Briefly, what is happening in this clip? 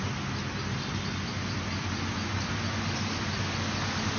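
A steady low droning hum over a background hiss, like a distant motor.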